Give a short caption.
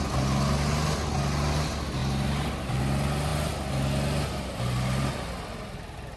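Diesel tractor engines, a John Deere and a Sonalika, working hard under full load in a tractor tug-of-war.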